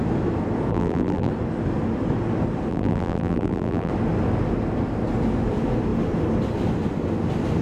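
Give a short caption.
R160 subway car running at a steady speed: a continuous rumble of wheels on rail with a steady hum from the traction motors.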